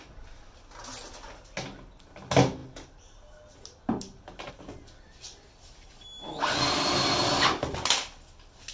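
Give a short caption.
Power drill driving screws into a washing machine's drum assembly.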